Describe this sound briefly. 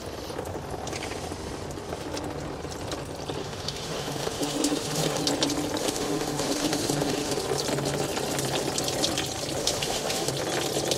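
Water and engine oil trickling from the loosened heat-exchanger hose connections into a catch container.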